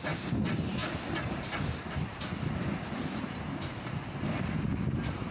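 GWR 5700 class 0-6-0 pannier tank steam locomotive pulling away, with sharp exhaust chuffs in the first second or two that come less often as it draws off, over a steady low rumble of the train running on the track.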